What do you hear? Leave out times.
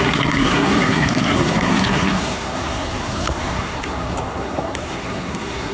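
Robotic pool cleaner working at the waterline: water churning and spilling around it over a low steady motor hum.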